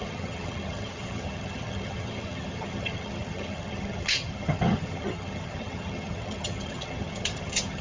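Steady low hum of a kitchen with a gas stove running. About four seconds in comes a sharp click and then a dull knock as the Worcestershire sauce bottle is handled and set down, followed by a couple of light ticks near the end.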